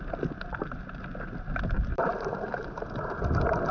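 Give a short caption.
Boat under way: a steady rush of engine and water noise, with a few irregular low thumps.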